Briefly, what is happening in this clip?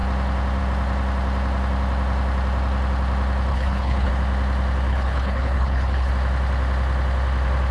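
Scania LS 111 truck's 11-litre turbocharged straight-six diesel idling steadily.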